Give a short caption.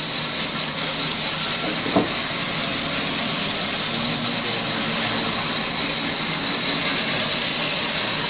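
Large band saw ripping an old timber beam lengthwise: a steady, unbroken high hiss of the blade cutting through the wood.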